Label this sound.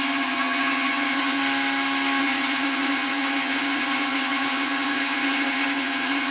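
rotary tool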